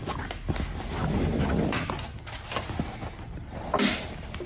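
Canvas hood and rope rustling as the rope is handled and pulled through a metal eyelet, with scattered small clicks and one sharp knock about four seconds in.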